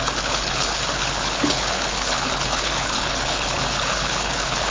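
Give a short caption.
Beef mince and diced vegetables sizzling in a stainless steel sauté pan as they are stirred.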